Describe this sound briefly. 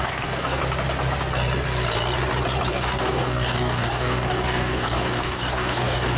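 Komatsu bulldozer's diesel engine running steadily under load with a dense rattling clatter.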